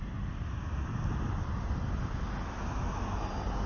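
Road traffic: a continuous rumble of vehicles, with one passing louder across the middle.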